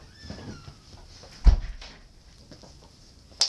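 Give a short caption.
Handling noise from a handheld camera being moved about: about six scattered knocks and thumps, a couple with a deep low thud, over a faint steady hiss.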